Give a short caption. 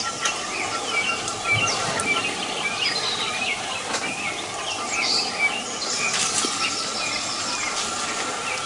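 Rainforest-clearing ambience: many small birds chirping over a steady, pulsing insect trill.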